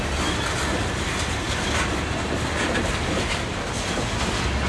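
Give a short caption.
A CSX freight locomotive's multi-chime air horn sounds a long, loud chord for a grade crossing as the engine passes.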